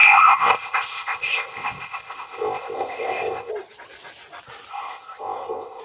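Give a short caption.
A pack of leashed hunting hounds panting and giving short, repeated yelps.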